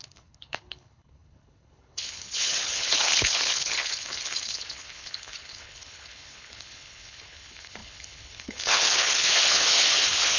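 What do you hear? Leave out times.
Food sizzling in hot oil in a carbon-steel wok over a wood fire.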